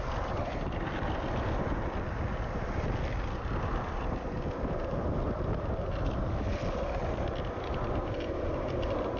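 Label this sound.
wind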